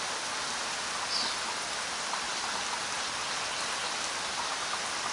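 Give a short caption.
Steady rain falling, an even hiss throughout.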